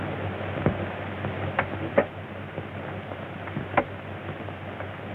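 Steady hiss and low hum of an old optical film soundtrack, with a few scattered sharp clicks about a half, one and a half and three and a half seconds in.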